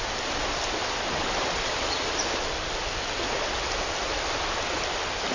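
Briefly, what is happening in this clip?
Sea waves washing up on a beach: a continuous rush of surf that swells now and then as a wave comes in.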